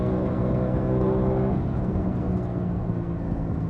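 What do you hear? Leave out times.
Aprilia Tuono 660 parallel-twin engine under way, heard from the rider's seat.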